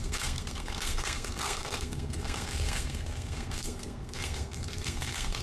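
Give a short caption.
Foil trading-card pack wrappers from 2013 Panini Prizm football crinkling in the hands as packs are torn open and the cards handled. The crackles come irregularly, with a few sharper, louder ones here and there.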